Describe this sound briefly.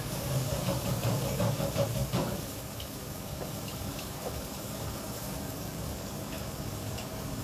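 Restaurant kitchen noise.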